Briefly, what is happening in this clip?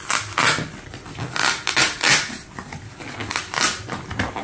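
Stiff cardboard box being handled and opened: an irregular series of sharp scrapes, snaps and rustles of card.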